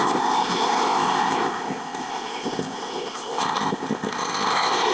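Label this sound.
tractor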